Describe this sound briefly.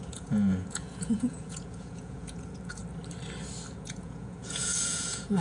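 Mouth sounds of eating pasta with chopsticks: soft chewing and small wet smacks and clicks.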